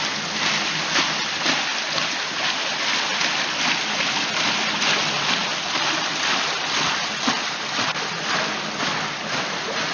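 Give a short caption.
Water pouring from a wooden flume onto a turning wooden overshot waterwheel and splashing off its buckets.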